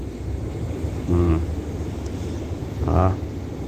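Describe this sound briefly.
Steady low background rumble.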